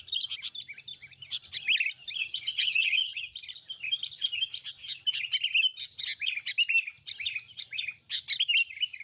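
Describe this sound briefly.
Sooty-headed bulbul (kutilang) chattering: a dense, almost unbroken run of rapid short chirps. This is the agitated fighting chatter used as a lure call to draw other bulbuls in.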